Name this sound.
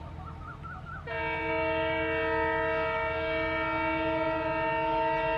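diesel locomotive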